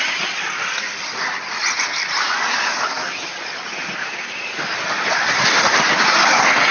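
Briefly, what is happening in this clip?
Electric 1:10-scale 4WD off-road RC buggies racing on a dirt track.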